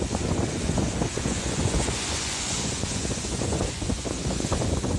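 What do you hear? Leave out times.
Ocean surf: a wave breaks and its foaming whitewater washes up the beach.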